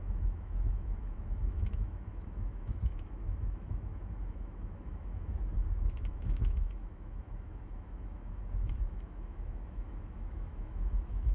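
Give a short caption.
Road and engine noise of a moving car heard from inside the cabin: a steady low rumble.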